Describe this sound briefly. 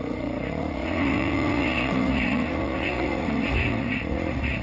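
Dirt bike engine being ridden hard, revving up and easing off over and over as the rider works the throttle along a trail. A few sharp knocks come from the bike over bumps.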